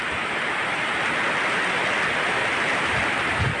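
Heavy tropical downpour: a steady hiss of hard rain falling on plants and ground, with a brief low thump about three and a half seconds in.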